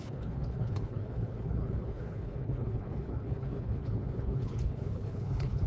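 Steady engine and road rumble of a car driving, heard from inside the cabin, with a couple of faint clicks.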